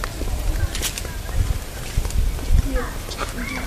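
Soft handling noise as hands turn a finished paracord knot: low rumbles and a few light clicks, with faint voices in the background in the second half.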